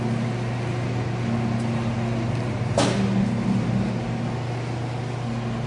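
Steady mechanical hum of kitchen equipment, with a single sharp knock about three seconds in.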